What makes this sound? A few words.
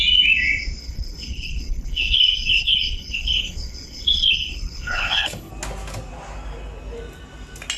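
bird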